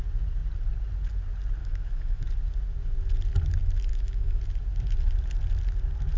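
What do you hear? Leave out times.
Jeep Grand Cherokee ZJ driving slowly through a foot of fresh snow, with a steady low rumble of the engine and drivetrain.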